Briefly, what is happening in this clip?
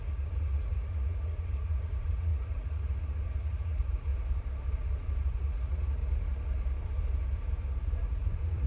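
City bus running, heard from inside the cabin.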